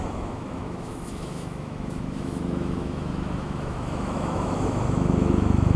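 Wind buffeting the microphone over surf washing on a shingle beach, with a low engine hum that comes in about halfway through and is loudest near the end.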